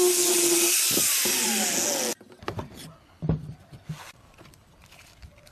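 Angle grinder with its disc sanding and shaping a pine block, its pitch falling in the last second or so before the sound cuts off abruptly about two and a half seconds in. Then a single wooden knock as a block is set on the bench, followed by faint handling sounds.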